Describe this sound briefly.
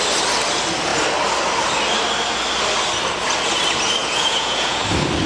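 Electric brushless RC stadium trucks racing on a dirt track: a steady rush of motor and drivetrain noise with a high whine that rises and falls as the trucks speed up and slow down.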